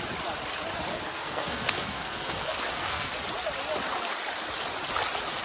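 Shallow stream running over stones, with splashing as people wade through the water.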